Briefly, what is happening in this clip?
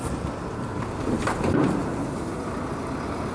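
Steady outdoor background rumble that eases slightly.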